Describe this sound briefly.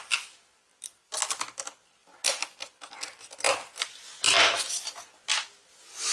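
Keys of a Toshiba Satellite C655 laptop keyboard clicking and the plastic keyboard tapping as fingers press down across it to seat it. Irregular clicks.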